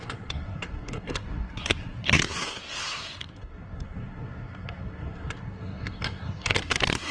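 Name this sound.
impact wrench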